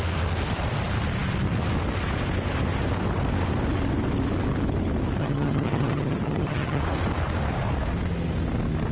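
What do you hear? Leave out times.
Onboard motorcycle at track speed.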